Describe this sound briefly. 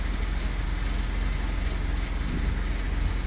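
A vehicle engine running steadily, a low rumble with fast even pulsing under a broad hiss of road or wind noise.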